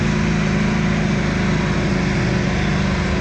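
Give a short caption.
Quad (ATV) engine running steadily while riding off-road.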